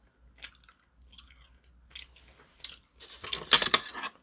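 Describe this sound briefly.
A person chewing pan-fried dumplings close to the microphone: irregular wet clicks and smacks of the mouth.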